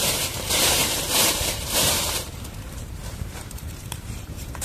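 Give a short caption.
Fresh wild bitter lettuce rustling as a pile of leaves is handled, with crisp snaps as a knife cuts through the stems.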